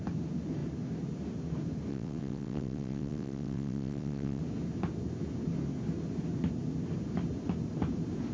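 Steady low room rumble, with a few faint short ticks scattered through it.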